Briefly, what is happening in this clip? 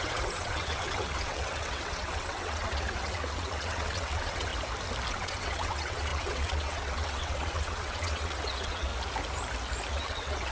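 Shallow river flowing steadily over a pebble bed, an even rushing of water with a steady low rumble underneath.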